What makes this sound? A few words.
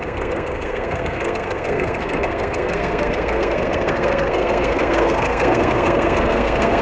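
vehicle engine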